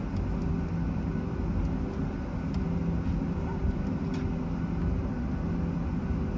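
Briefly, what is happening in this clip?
Jet airliner cabin noise during taxi, heard from inside the cabin.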